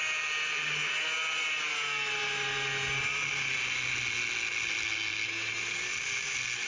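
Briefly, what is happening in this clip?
Corded mains angle grinder with a cutting disc cutting through the shackle of a Litelok X1 D-lock. It makes a steady high whine with a grinding hiss, and its pitch dips and recovers again and again as the disc bites into the shackle.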